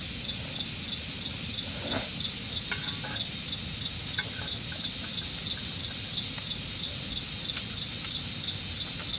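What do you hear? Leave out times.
Insects trilling steadily, a fast pulsing high-pitched chirr, with a few short knocks from something being handled.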